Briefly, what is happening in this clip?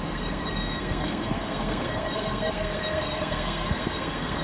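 ScotRail electric multiple unit running past along the platform.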